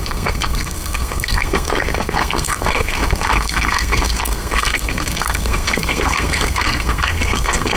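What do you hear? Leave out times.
Close-miked chewing and mouth sounds of eating king crab meat with Alfredo sauce: many quick, irregular clicks throughout, over a low steady hum.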